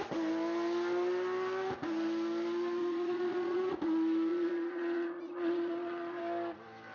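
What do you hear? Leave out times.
Porsche 911 GT3 rally car's flat-six engine at full stage pace. The revs fall and rise sharply several times.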